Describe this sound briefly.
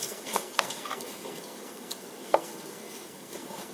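A plastic ladle stirring jaggery into thick cooked lentils and sago in an aluminium pot: faint wet stirring with a few scattered light clicks of the ladle against the pot.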